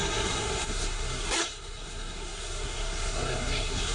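Steady engine and road noise from a vehicle on the move, broken by a short sharp click about one and a half seconds in. After it comes busy street traffic noise with a short vehicle horn toot near the end.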